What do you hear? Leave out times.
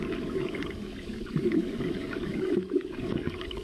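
Muffled underwater sound picked up by a camera below the surface.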